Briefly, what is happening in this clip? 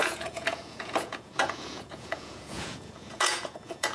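Irregular metal clinks, taps and light scrapes as a steel exhaust up pipe and its bolts are fitted by hand to a Ford 7.3 Powerstroke's exhaust manifold.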